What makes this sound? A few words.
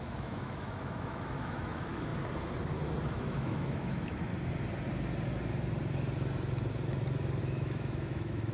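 engine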